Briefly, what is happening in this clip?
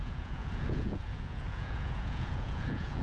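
Wind buffeting the microphone of a camera riding along on a fast-moving bicycle: a loud, steady rush with gusts.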